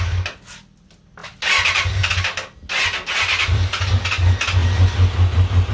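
Electric starter cranking a Kawasaki Balius's 250 cc inline-four engine in three goes. Two short cranks are followed by a longer one with an even pulsing churn, and the sound cuts off near the end.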